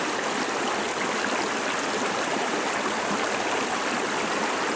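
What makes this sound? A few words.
stream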